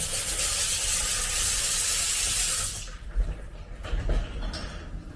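Kitchen tap running into a sink while hands are washed, turned off about three seconds in; a few soft knocks follow.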